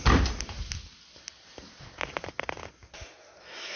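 A GE dishwasher being closed up: two heavy knocks right at the start as the rack and door shut, then a few lighter clicks about two seconds in.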